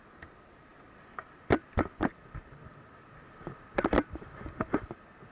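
Steady faint rush of river rapids, with a series of sharp knocks and taps: three about one and a half seconds in, a quick cluster of three about three and a half seconds in, and a few smaller ones after.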